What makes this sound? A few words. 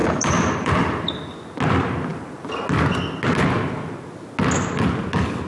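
basketball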